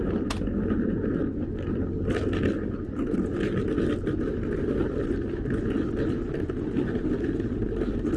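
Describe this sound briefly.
Outdoor city pavement ambience while walking.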